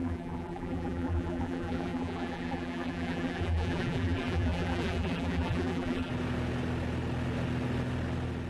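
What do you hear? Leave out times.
Aerobatic monoplane's piston engine and propeller running at steady high power.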